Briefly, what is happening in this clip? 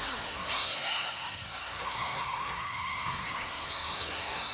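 Indoor volleyball gym ambience: overlapping chatter of players and spectators echoing in a large hall, with volleyball hits and several short high squeaks scattered through.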